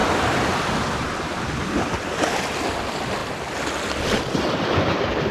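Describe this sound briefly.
Sea waves surging and washing against the rocks of a rocky shore.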